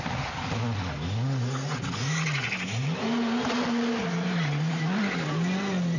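Rally car engine at high revs, repeatedly rising and falling in pitch as the driver works the throttle and gears through a corner, with the tyres skidding on the loose muddy surface.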